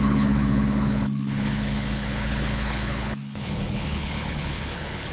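A motor vehicle's engine running with a steady low hum, slowly getting quieter.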